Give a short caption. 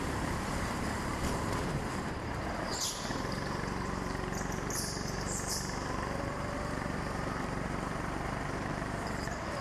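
Go-kart's small petrol engine running close to the microphone, its pitch rising and falling as the kart speeds up and slows through the corners.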